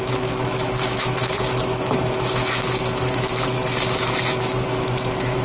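Small plastic wrapper crinkling and tearing as it is opened by hand, a run of quick irregular crackles.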